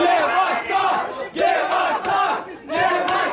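A large crowd of young men shouting together in unison, three loud shouted phrases in a row with short breaks between them.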